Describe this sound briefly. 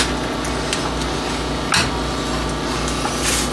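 Two sharp clicks of cookware being handled.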